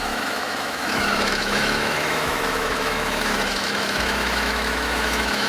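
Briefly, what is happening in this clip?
Backpack brush cutter's small petrol engine running at working speed, its homemade blade (cut and welded from an old worn brush cutter blade) slashing through low weeds and grass. The engine pitch wavers a little as it meets the growth.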